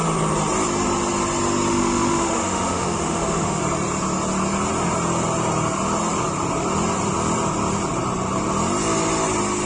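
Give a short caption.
Car engine heard from inside the cabin, pulling steadily with its pitch slowly rising.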